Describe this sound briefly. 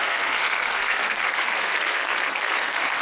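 Large audience applauding steadily, a dense wash of many hands clapping at once.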